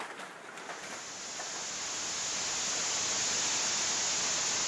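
Hail falling, at first with scattered ticks of stones striking. About half a second in it gives way to a dense, steady roar of very heavy hail that swells and then holds loud.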